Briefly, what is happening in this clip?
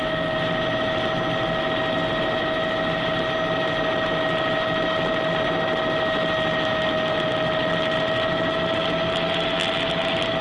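Helicopter engine and rotor heard from inside the cabin: a steady loud drone with several constant high whining tones, unbroken as it comes in to land on the helipad.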